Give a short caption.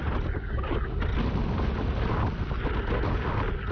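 Wind buffeting the microphone of a camera carried on a moving electric unicycle: a loud, steady rumble and rush with no break.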